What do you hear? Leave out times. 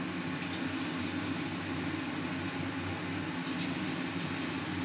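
Coated chicken pieces deep-frying in hot sunflower oil in a stainless-steel kadai: a steady sizzle with scattered pops and crackles.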